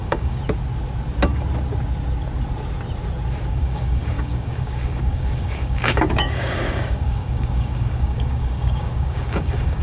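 A large knife chopping into a watermelon: a few light knocks, then one sharp knock about six seconds in followed by a short crunchy rasp as the blade goes through the rind, and more cutting near the end. Under it runs a steady high-pitched insect drone.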